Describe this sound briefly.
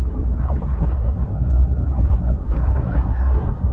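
Steady low underwater rumble with faint bubbling and scattered small clicks.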